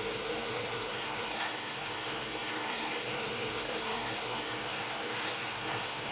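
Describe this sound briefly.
GMP SG-1000/400 hydraulic surface grinder running, with its spindle motor and hydraulic pump driving the wheel and traversing the table. It makes a steady hum and hiss with a single held tone.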